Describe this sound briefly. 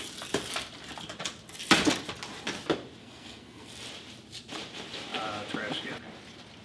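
Cardboard shipping box being cut open and handled: scraping and rustling of cardboard and packing material, with several sharp knocks and thumps.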